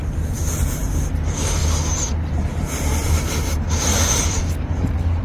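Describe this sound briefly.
Footsteps in socks on wet, rough asphalt.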